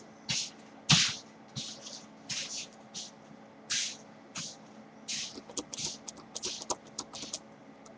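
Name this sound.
drawing on paper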